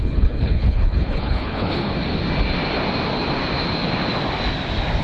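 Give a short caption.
Airbus A400M's four turboprop engines running as the aircraft flies low past.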